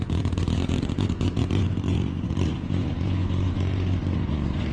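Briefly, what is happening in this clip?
An engine running steadily close by.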